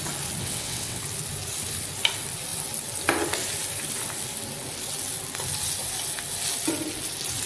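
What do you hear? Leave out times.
Cornflour-coated mutton chops sizzling in hot oil in a frying pan, with a spatula and tongs knocking against the pan a few times as the chops are lifted out.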